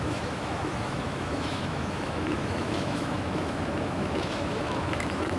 Hofvijver, Den Haag Ice Skating